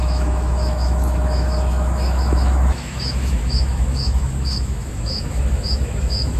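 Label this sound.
cricket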